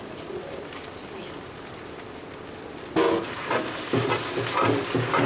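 Ghee poured onto thick beetroot halwa sizzles steadily in a hot kadai. About three seconds in, a steel spatula starts stirring and scraping the pan, about two strokes a second.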